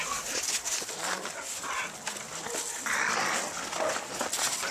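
Two dogs tussling over a rubber dumbbell chew toy: scuffling paws on snow and small knocks, with a louder rasping noise about three seconds in.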